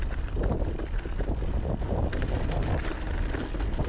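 Mountain bike riding fast down a rough trail: wind buffeting the microphone as a steady low rumble, with tyres rolling over rocky ground and many small rattles and clicks from the bike.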